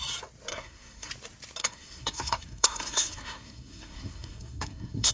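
A cast-iron pan set down and shifted on hot embers and ash, with scattered metal clinks and scrapes.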